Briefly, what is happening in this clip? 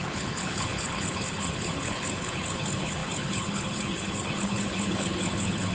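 The engine of a heavy box-girder launching machine runs steadily, a constant low hum. A fast, regular high-pitched pulsing sits over it.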